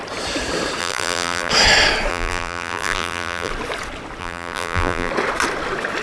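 Water lapping and sloshing against a kayak hull, with a louder swish about one and a half seconds in and a few sharp clicks scattered through.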